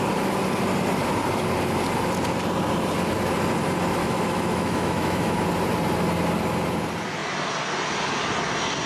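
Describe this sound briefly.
Single-engine propeller plane's engine and propeller running with a steady drone, heard from inside the cockpit as it comes in over the runway.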